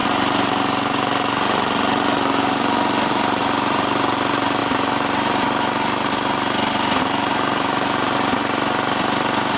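7¼-inch gauge miniature train on the move, heard from a passenger coach: the locomotive's engine runs steadily under a fast rattle of wheels on the track, with a few faint clicks.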